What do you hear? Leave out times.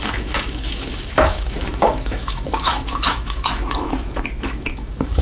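Close-miked chewing and crunching of a crispy Cheetos-coated cheese stick and fried chicken.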